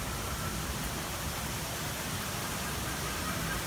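A steady, even rushing noise with no breaks or distinct events.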